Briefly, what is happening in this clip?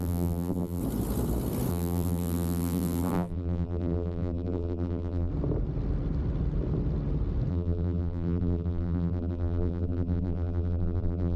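Piper J3 Cub's 65-horsepower engine and propeller running.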